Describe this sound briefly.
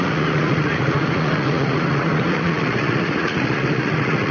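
Vintage motorcycle engine running, under a steady hiss across the whole sound.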